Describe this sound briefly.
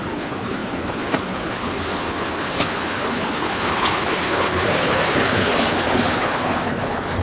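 Street ambience.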